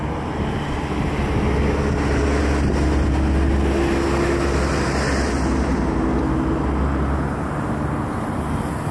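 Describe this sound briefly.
Road traffic passing close by.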